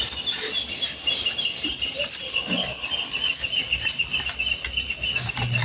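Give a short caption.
A sheet of paper being folded in half and creased by hand on a wooden table: soft rustles, small crackles and scrapes.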